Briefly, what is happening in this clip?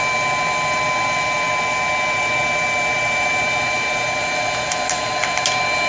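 Steady electrical hum from the soldering bench equipment, with several thin steady whine tones.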